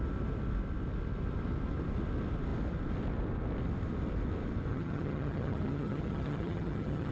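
Yamaha R15's single-cylinder engine running hard at full throttle in fifth gear, mixed with heavy wind rush over the microphone at about 115 km/h. The sound stays steady with no gear changes.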